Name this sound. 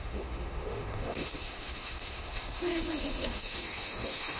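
pruning shears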